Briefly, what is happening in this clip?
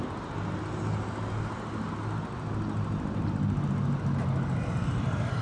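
Road traffic on a busy city highway.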